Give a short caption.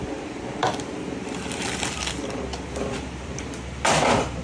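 Kitchen utensils and containers handled on a counter while sugar is measured out.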